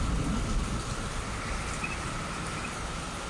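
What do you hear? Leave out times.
Heavy rain falling steadily.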